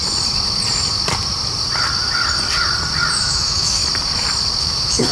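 Steady high-pitched drone of an insect chorus, with a few faint bird calls over it about one and a half to three and a half seconds in.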